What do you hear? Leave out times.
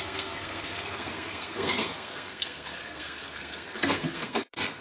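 Kitchen tap running steadily into a steel sink, with scattered clatters and clinks.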